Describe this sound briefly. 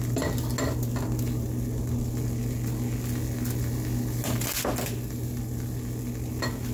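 Beaten egg and cheese frying in a nonstick pan over medium heat, a quiet steady sizzle over a low hum. A few sharp clicks and knocks of something against the pan break in now and then.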